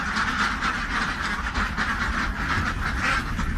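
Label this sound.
duck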